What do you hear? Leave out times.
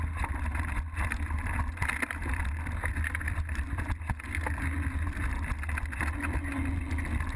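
Mountain bike rolling downhill on a rough dirt trail, heard from an action camera mounted low on the bike: heavy wind rumble on the microphone with tyre noise and the clatter and rattle of the bike over rocks and roots.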